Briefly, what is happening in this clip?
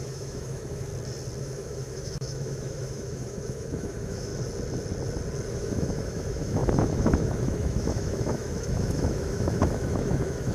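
Wind rushing over a bike-mounted camera's microphone, with tyre noise on asphalt, during a fast road-bike descent.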